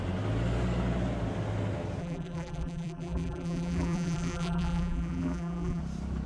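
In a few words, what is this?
motorcycle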